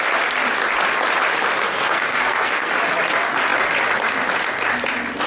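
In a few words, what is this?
audience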